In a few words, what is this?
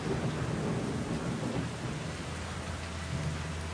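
rain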